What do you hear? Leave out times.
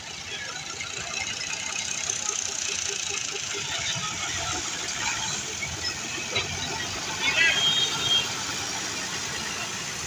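Street traffic: a farm tractor's diesel engine running as it pulls a loaded sugarcane trolley past at close range, with motorcycle engines and scattered background voices.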